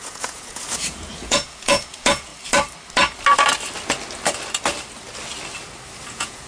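A string of sharp taps and knocks, about a dozen over four seconds and unevenly spaced, as a lightweight expanded-clay (Leca) block is tapped into plumb against a spirit level.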